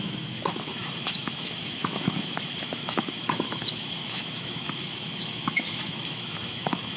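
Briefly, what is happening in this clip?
Tennis rally on a hard court: short sharp pops of racket strikes and ball bounces.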